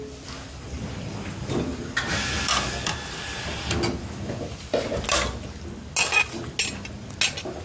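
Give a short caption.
Metal ladle stirring soup in a metal cooking pot, clinking and knocking against the pot's side and rim.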